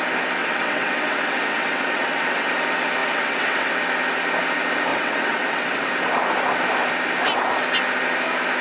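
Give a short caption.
Heavy equipment engine running steadily with a constant hum. Brief voices call out a few times.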